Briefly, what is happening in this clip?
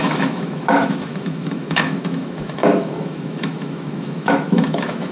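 Irregular clinks and knocks of small metal parts and hand tools being handled, sometimes several in quick succession.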